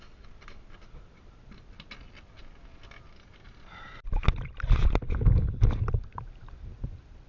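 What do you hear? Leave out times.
A string of light clicks and knocks as a plywood board is fitted by gloved hands.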